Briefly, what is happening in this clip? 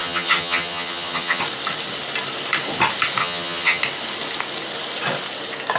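Sliced onion and garlic sizzling in olive oil in a frying pan.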